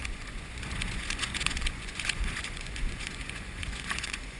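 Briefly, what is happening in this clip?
Strong hurricane wind gusts buffeting the camera microphone.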